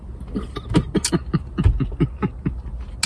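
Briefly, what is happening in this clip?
A woman making playful wordless vocal sounds: short hums and yelps that slide up and down in pitch, a quick run of falling blips.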